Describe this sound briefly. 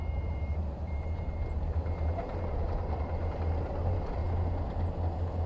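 Diesel engines of heavy earthmoving machinery running at a low, uneven rumble.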